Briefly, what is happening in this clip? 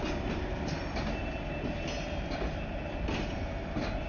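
A train running past at close range: a steady rumble with many sharp, irregular clacks of steel wheels going over rail joints and points.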